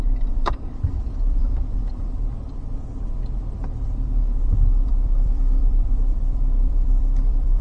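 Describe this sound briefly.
A vehicle driving slowly along a grassy dirt track.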